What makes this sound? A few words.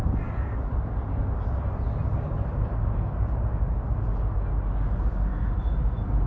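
bird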